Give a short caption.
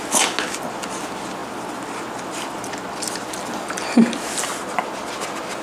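A small dog sniffing and nosing at a stuffed knee-high-sock toy on carpet, faint.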